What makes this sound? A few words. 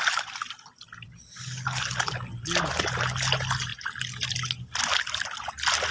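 water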